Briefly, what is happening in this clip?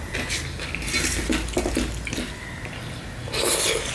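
Close-up chewing of a mouthful of rice and curry, with fingers mixing and scraping rice on a steel plate. Scattered short clicks and crackles.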